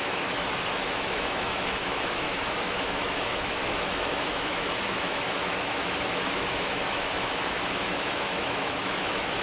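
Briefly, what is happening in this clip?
Ōko Falls, a tall waterfall on Yakushima, falling into its rock plunge pool: a steady, unbroken rush of water, full from deep rumble to high hiss.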